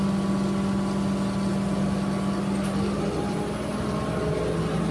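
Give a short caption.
Diesel engine of a Kato rough-terrain crane running steadily.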